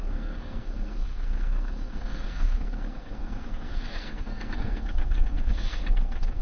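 Mahindra Thar's diesel engine running rough just after a start in extreme cold, with an uneven low rumble and a clatter that grows louder about four and a half seconds in.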